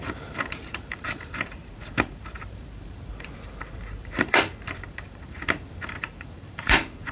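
Input-selector push buttons on a Unitra WS 330 stereo amplifier being pressed: a run of faint clicks, then four sharper clicks in the second half. The buttons are not locking in, which the owner puts down to the control needing grease.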